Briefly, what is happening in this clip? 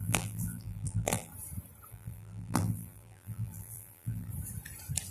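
A hand in a thin plastic glove rubbing over a sheet of crayon-coloured paper: low scuffing and rustling with a fine plastic crinkle, broken by a few sharp clicks.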